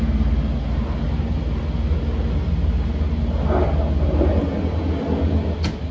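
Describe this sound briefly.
Houseboat engine running with a low, steady, pulsing rumble as the boat pulls away from its mooring, its propeller churning the water.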